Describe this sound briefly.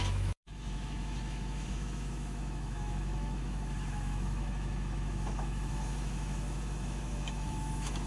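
JCB backhoe loader's diesel engine running steadily as it works, with a thin steady whine over the low drone.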